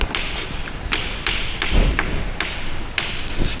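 Chalk writing on a chalkboard: faint, irregular taps and scratches as the chalk strokes out letters.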